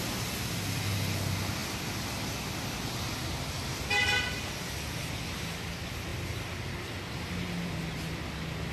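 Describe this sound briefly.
Road traffic running steadily.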